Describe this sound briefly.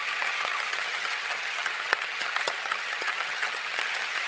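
Large audience giving a standing ovation: sustained, dense applause of many hands clapping, with a few scattered cheers, holding steady.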